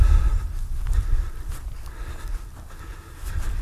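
Wind buffeting the microphone as an uneven low rumble, with a hiker's footsteps on a soft grassy moorland track.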